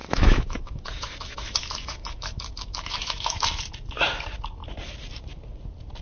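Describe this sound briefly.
Canned meat in sauce being shaken out of a tin can onto bread pieces in plastic bowls: wet squelching and crackling.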